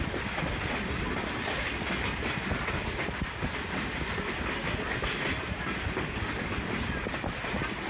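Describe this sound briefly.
Wheels of a passenger train coach rolling along the track with a steady rumble and a running clickety-clack of clicks over the rail joints.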